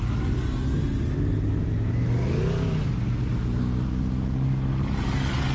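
Car engines running at low revs close by, one of them revved up briefly and back down about halfway through.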